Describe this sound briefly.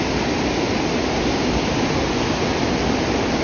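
Steady wash of ocean surf breaking on a sandy beach, with wind rumbling on the microphone.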